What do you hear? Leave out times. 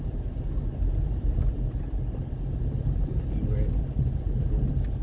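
A car driving slowly on a rough dirt road, heard from inside the cabin: a steady low rumble of engine and tyres on sand and ruts.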